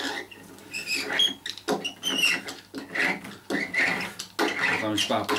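Hand roller rolled back and forth over a vinyl decal, rubbing and squeaking in irregular strokes as it presses air bubbles out from under the decal.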